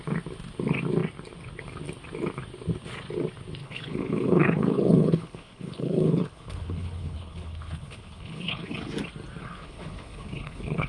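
A cat eating dry kibble from a bowl: irregular crunching and chewing, loudest for a couple of seconds around the middle.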